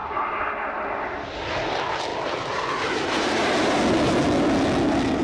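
Panavia Tornado's twin Turbo-Union RB199 turbofans at full power in afterburner for takeoff and climb-out: a loud jet roar that builds to its peak about four seconds in, falling in pitch as the aircraft passes.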